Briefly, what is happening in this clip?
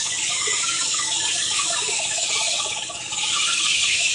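Belt-driven circular saw bench ripping a length of terap wood into planks.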